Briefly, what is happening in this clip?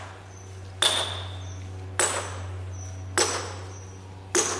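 Sledgehammer striking the steel splitting wedges set in a row of drilled holes along a granite block.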